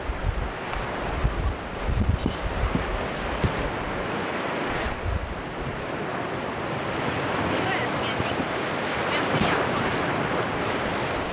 Rotsidans naturreservat, by the seaside
In the very last of august a sonic picture of this stony beach in the nature reserve of Rotsidan is taken. One of this summers last (?) bumblebees is flying by as the rain is starting to drop on the zoom recorder. Some talks by two students under an umbrella is to be heard around 10 meters away with the seawaves surrounding another 30 meters away. Mobile-camera photoclicks and annoying mobile radiowaves interference in the ending.
Sweden